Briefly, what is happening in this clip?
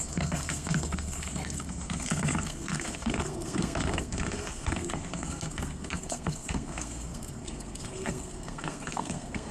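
Hands kneading wet acorn-flour dough in a steel bowl.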